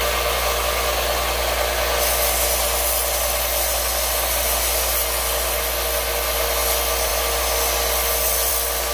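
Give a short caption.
Small benchtop belt sander running steadily, with a wooden handle held against the moving belt: a constant motor hum under the hiss of abrasive on wood.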